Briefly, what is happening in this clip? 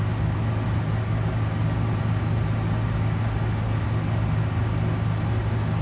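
Recycling machine running: a loud, steady machine drone with a strong low hum that does not change.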